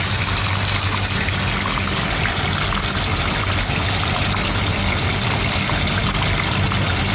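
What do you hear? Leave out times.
Water trickling and dripping over wet pebbles.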